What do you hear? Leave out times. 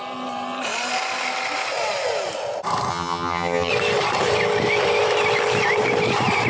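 Small electric motors of an RC excavator whining steadily as the arm and tracks are driven.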